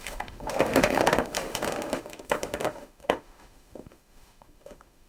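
Plastic marker barrels clicking and clattering as a handful of Copic markers is handled and counted, with some rustling. The handling is busy for about three seconds, then one sharp click, then only faint small ticks.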